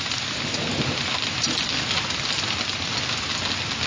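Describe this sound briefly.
Steady thunderstorm rain falling.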